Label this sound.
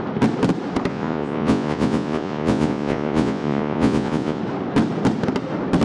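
fireworks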